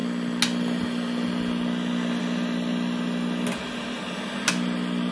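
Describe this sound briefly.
Steady low electrical buzz from the speaker of a 1983 RCA ColorTrak TV showing test patterns from a pattern generator. The buzz changes tone a few times as the patterns are switched, and the generator's switches click now and then.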